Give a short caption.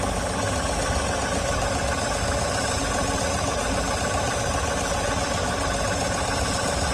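A 4-inch scale Burrell general purpose traction engine running under steam while standing still, its engine and motion working at a steady, even pace.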